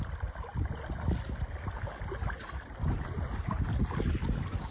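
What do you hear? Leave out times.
Wind buffeting the microphone in uneven gusts over the rush and splash of water streaming past a sailboat's stern and around the pendulum blade of its wind-vane self-steering gear.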